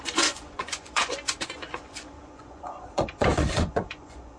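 Scattered clicks and knocks of a long spirit level being handled and set against wooden ceiling joists, with a louder clatter of knocks about three and a half seconds in.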